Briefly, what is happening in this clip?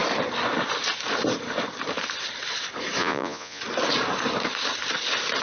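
Hands digging into and squeezing a heap of crumbled gym chalk: steady dry crunching and crackling.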